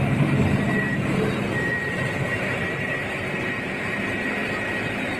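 Belt-driven rice mill running steadily as unhusked rice (palay) is milled into white rice: a dense, even machine noise with a thin, steady high whine that grows clearer about one and a half seconds in.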